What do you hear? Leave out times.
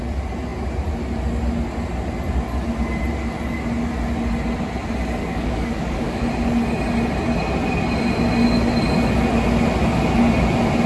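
N700-series Shinkansen Sakura train running into the station along the platform track.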